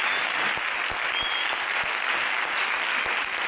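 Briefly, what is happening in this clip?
Sustained applause, many hands clapping together at a steady level.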